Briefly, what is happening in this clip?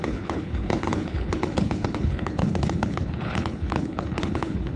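Aerial fireworks display going off in a continuous barrage: many sharp bangs and cracks in quick succession over a steady low rumble.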